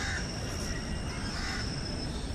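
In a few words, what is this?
crow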